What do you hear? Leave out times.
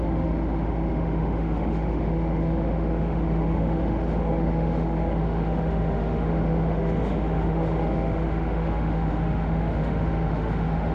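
2009 AGCO Gleaner A66 combine running, its AGCO Sisu six-cylinder diesel and drives giving a steady mechanical hum with a whine.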